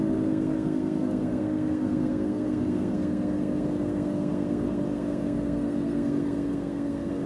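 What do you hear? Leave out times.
Federal Signal 2T22A dual-tone rotating outdoor warning siren sounding its steady Alert signal during a test: a sustained two-tone chord that drifts slowly lower in pitch and a little softer.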